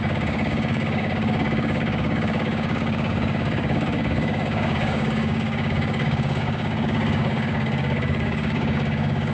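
A small engine aboard an outrigger fishing boat running steadily: a constant low hum with fast, even pulses that does not change.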